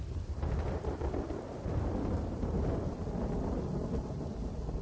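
Outdoor noise of rain and wind buffeting the microphone: a steady low rumble with a hiss over it.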